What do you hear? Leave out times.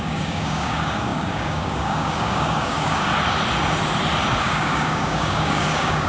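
Boeing 737-800 airliner's CFM56-7B turbofan engines running at low thrust as it turns onto the runway.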